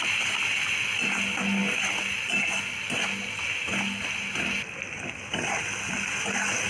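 Flat metal spatula scraping and knocking against an aluminium kadai as a ground spice paste is stirred and fried in oil, with repeated short scrapes and taps, about two a second, over a faint steady hiss.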